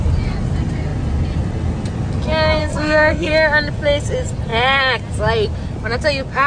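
Steady low rumble of a vehicle driving, heard from inside its cabin, with voices talking over it from about two and a half seconds in.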